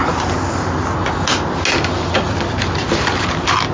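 Objects being handled in and around a cardboard box: two sharp clicks about one and a half seconds in, a few lighter ticks, and a short run of clicking and rustling near the end.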